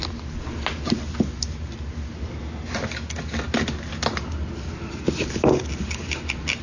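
A tumbled stone and its small plastic zip bag being handled: scattered plastic crinkles and light clicks, with one sharper tap near six seconds in.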